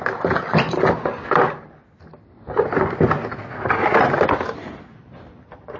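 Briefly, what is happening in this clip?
Cardboard box being handled and folded shut: irregular rustling and scraping of card, broken by several knocks as the box is closed and moved off the bench.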